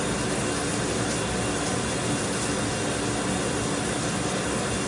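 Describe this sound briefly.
Shower running: a steady, unbroken spray of water.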